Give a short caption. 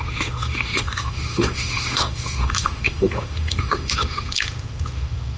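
Close-up chewing and biting of a Taco Bell Crunchwrap Supreme, its crisp tostada shell crunching between the teeth in scattered sharp crunches.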